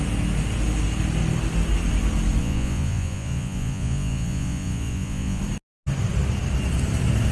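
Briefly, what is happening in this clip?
Low, steady rumble of a motor vehicle engine running nearby, its pitch drifting slightly.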